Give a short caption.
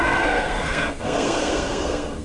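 A woman breathing audibly and slowly while holding downward-facing dog: two long breaths.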